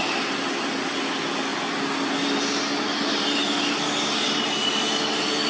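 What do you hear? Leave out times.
Steady rushing noise with a constant low hum underneath.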